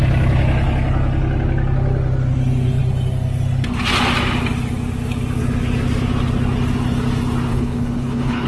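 Machine engines running steadily while sand-and-gravel aggregate pours from a loader bucket into a skid-steer concrete mixer attachment, its rushing hiss swelling about four seconds in and again near the end. The engine note changes just before the first pour.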